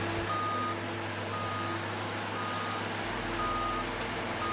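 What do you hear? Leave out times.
Mobile boat hoist (travel lift) moving with a boat in its slings.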